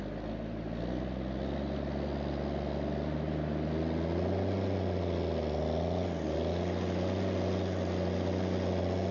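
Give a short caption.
Large farm tractor's diesel engine under load.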